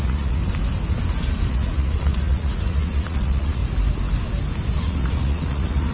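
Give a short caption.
Cicadas in the trees, a steady high-pitched drone that never lets up, over a low rumble of wind on the microphone.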